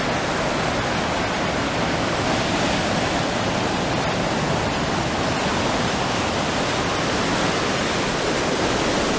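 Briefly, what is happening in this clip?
Ocean surf breaking.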